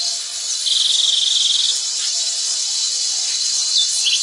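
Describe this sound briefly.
A steady, high shrilling chorus of forest insects.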